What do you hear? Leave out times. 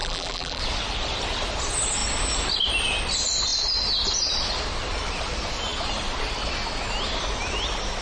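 Scattered short, high bird chirps over a steady hiss.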